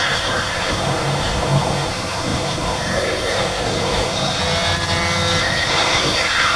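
Super Tigre .90 two-stroke glow engine of a Revolver RC model airplane running steadily in flight, a continuous propeller buzz whose pitch dips slightly near the end as the plane passes.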